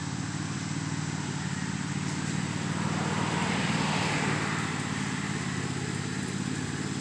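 Riding lawnmower engine running steadily at a distance, with a broad swell of noise about three and a half seconds in.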